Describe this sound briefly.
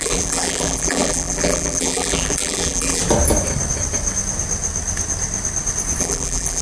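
A steel spoon scraping and clinking against a kadai while it stirs cashews frying in ghee.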